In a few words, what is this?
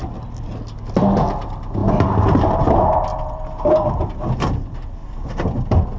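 satellite dish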